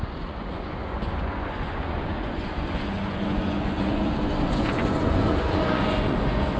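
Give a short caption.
Street traffic.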